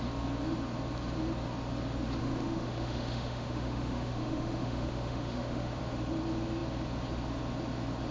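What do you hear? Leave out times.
Steady low hum with a faint hiss: background noise of running equipment in a small room.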